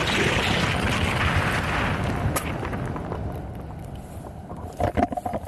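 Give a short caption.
Paramotor in low flight.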